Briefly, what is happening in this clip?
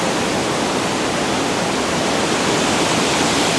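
Water pouring over a stone river weir.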